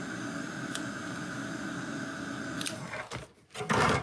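Small handheld hair dryer blowing steadily over a painted art-journal page, then switched off about three seconds in. A loud knock comes near the end.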